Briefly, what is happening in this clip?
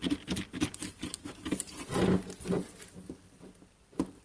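Irregular clicks, taps and knocks of a cordless impact driver's hard plastic housing being handled and pried with a screwdriver on a wooden tabletop, with quieter stretches between.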